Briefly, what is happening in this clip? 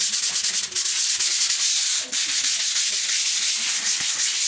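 Hand sanding with sandpaper wrapped around a block, rubbed over a white-coated cabinet panel: a faint, steady scratchy hiss broken by a few short pauses.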